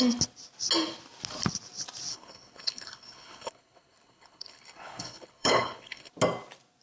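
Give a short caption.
Fork clinking and scraping on a plate during a meal, in irregular sharp knocks.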